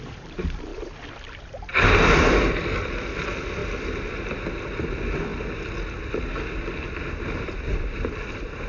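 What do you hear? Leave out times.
A plastic kayak being landed: water sloshing around the hull and the hull scraping over the sandy, gravelly bottom as it runs aground, with a few sharp knocks.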